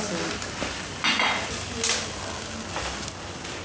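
Food sizzling as it cooks, with two sharp clicks: the louder about a second and a quarter in, the other about two seconds in.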